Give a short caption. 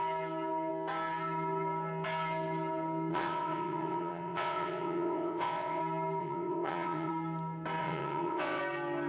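The bronze bells of St Mark's Campanile, Venice, rung together in full swing (a slancio), each clapper flying against the swinging bell.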